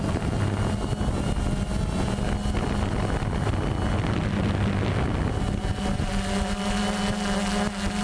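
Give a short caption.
Multirotor drone's electric motors and propellers running steadily in flight, a loud even hum with wind noise on the on-board microphone.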